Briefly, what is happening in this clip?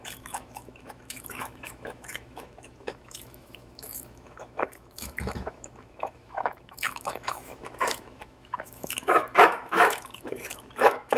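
Close-miked chewing and biting of crispy deep-fried pork: a steady run of crunches and wet chews.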